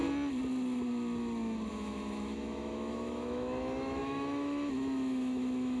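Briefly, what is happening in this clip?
2021 Honda Fireblade SP's inline-four engine running hard on a track lap, heard from on the bike. The engine note climbs under acceleration and falls off into corners.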